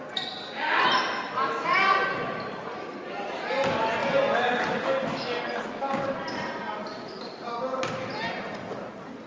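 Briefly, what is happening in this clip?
A basketball bouncing on a hardwood gym floor during a game, with sharp short impacts, over indistinct shouting and chatter from players and spectators that echoes in a large gym.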